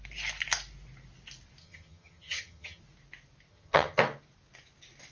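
A lipstick tube and its paperboard carton being handled: scattered light clicks and crinkles, with two louder knocks close together about four seconds in.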